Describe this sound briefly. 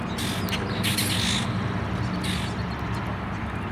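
Birds calling: a few short whistled notes early on.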